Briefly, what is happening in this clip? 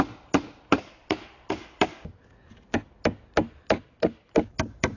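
Nails being driven into wooden sticks with the back of an axe.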